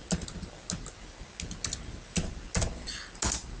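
Typing on a computer keyboard: a run of irregularly spaced keystrokes as a word is typed, with one louder keystroke near the end.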